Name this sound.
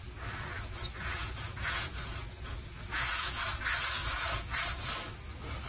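paintbrush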